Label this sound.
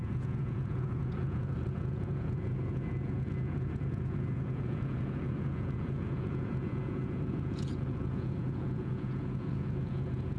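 diesel locomotive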